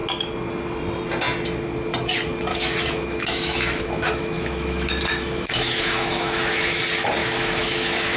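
A metal spoon clinks and scrapes against a cooking pan a handful of times. About five and a half seconds in, a loud frying sizzle starts suddenly and keeps going as chicken and masala fry in the pan, over a steady hum.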